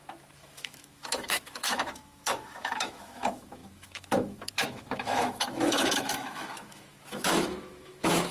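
Clicks, rattles and knocks of metal parts being handled on a John Deere compact tractor with its engine off, ending with two heavy thumps about a second apart.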